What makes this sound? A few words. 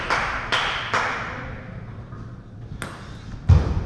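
table tennis ball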